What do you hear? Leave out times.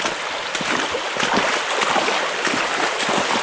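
Boots wading up a shallow, stony creek, water splashing and sloshing at each step over the steady rush of the stream.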